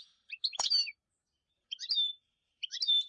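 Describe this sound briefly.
European goldfinch singing.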